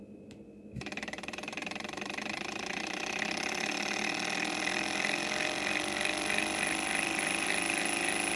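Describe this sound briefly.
Small flame-heated two-cylinder Stirling engine running.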